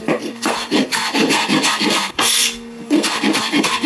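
Cleaver-style kitchen knife chopping an onion on a wooden cutting board: a rapid run of sharp knocks, about five a second, with a brief scrape about halfway through.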